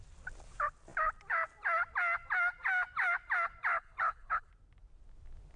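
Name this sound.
turkey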